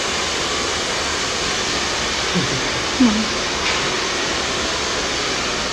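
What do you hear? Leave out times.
Steady loud rushing noise of blowing air.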